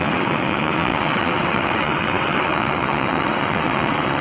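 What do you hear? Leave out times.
Handheld gas blowtorch running steadily, its flame blowing into a short pipe, a loud even rush of burning gas throughout.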